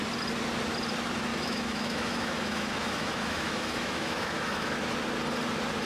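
Steady rush of water pouring over a dam spillway, with a low steady hum under it. A few faint high chirps come in the first half.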